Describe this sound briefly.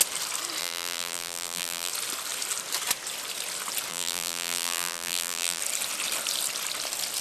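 Water running from a bamboo spout and splashing into a woven basket as food is rinsed under it by hand.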